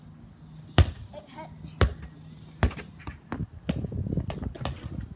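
A football thudding on concrete paving slabs. There are three loud thumps about a second apart, then a quicker run of lighter knocks and scuffs as it is kicked and played along the ground.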